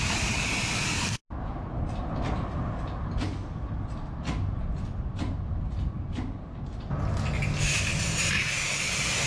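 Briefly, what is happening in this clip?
A self-serve car-wash pressure wand sprays water in several stretches.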